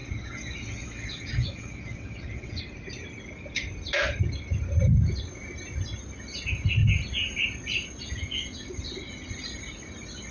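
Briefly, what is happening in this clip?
Birds chirping over a steady high-pitched hiss.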